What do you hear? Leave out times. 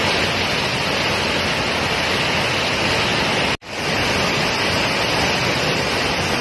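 Tall waterfall pouring into a plunge pool: a steady, dense rush of water noise.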